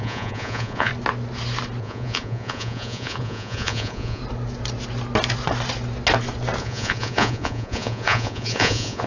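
Paper envelopes rustling and sliding against each other as one is slipped into another, with a few sharp taps in the second half.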